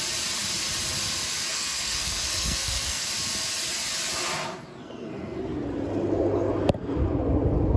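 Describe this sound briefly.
Waterproof DYK 13 mm 880 W electric drill running fully submerged in a tank of water.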